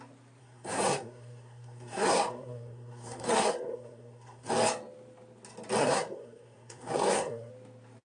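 A file rasping across the teeth of a two-handed crosscut log saw, sharpening it: six slow, even strokes about one and a quarter seconds apart.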